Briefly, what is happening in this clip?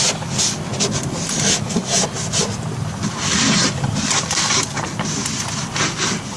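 A cloth rag wiping and scrubbing grease off the painted underbody and wheel well in irregular back-and-forth strokes, gritty from sand and rocks caught in the grime.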